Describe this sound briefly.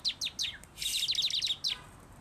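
Bar-winged prinia (ciblek) calling.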